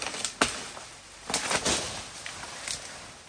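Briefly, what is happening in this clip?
Irregular sharp cracks and chops of woody branches being cut and snapped, with bursts of leafy rustling as cut branches are pulled and piled.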